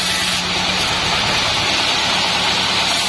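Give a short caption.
Assembled bandsaw mill running steadily: a continuous machine drone from its drive, with the band blade sawing through a salam wood beam.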